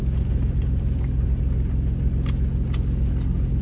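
Steady low hum of a car engine idling, heard from inside the cabin, with a few faint clicks about two and a half to three seconds in.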